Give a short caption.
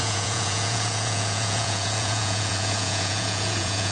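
Diesel pulling-tractor engine at full throttle dragging the sled.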